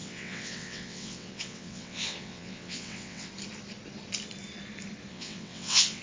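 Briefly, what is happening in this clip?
Wet smacking and clicking of eating by hand: fingers squishing rice and mashed taro leaves on a steel plate, and the mouth chewing.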